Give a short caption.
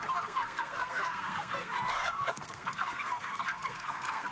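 Dense, continuous chatter of a large flock of broiler chickens packed together, a steady din of overlapping calls.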